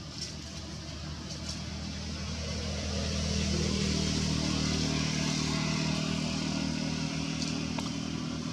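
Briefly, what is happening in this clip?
A motor vehicle engine running in the background.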